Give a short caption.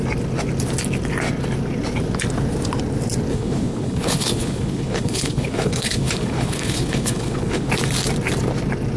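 Close-up eating sounds: a salad of lettuce, chicken and boiled egg being bitten and chewed, with frequent short crisp crunches and clicks over a steady low hum.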